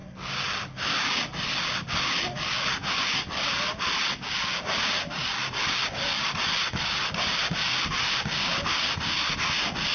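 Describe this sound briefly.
Hand sanding of a faired boat hull with a Flexicat long board: sandpaper rasping over the fairing compound in quick, repeated push-pull strokes, with a few short pauses. The strokes are worked in big diagonal X's to leave a cross-hatch pattern.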